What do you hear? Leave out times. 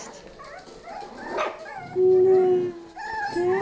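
A litter of Jack Russell Terrier puppies whining and yelping: many short cries that rise and fall in pitch, often overlapping, with a few louder, lower cries among them.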